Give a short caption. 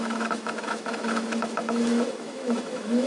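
Steel extra-fine nib of a Pilot Penmanship fountain pen scratching across Rhodia paper in quick, light strokes, over a faint steady hum.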